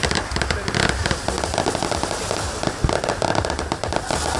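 Fireworks display: aerial shells bursting in a rapid, unbroken string of bangs and crackling pops, thickest about one and a half seconds in and again over the last two seconds.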